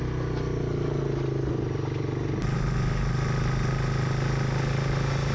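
Quad bike engine running steadily while being ridden, a constant low engine hum.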